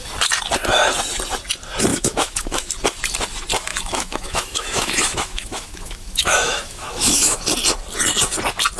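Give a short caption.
Close-miked eating sounds: wet chewing and lip smacking on shrimp in chili sauce and fresh vegetables, with many sharp clicks following one another.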